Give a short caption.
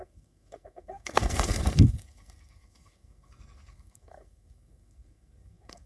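Natal spurfowls feeding at a seed container on a stump: scattered light pecking taps and rustles in dry leaves.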